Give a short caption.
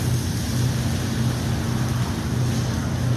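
Hot teppanyaki griddle hissing and sizzling as steam rises off its surface.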